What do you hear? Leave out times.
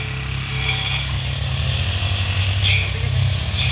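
Small two-stroke engine of a brush cutter running steadily while clearing weeds, its pitch and strength wavering, with a few sharp ticks.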